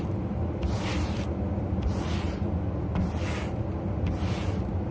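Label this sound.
fur brushing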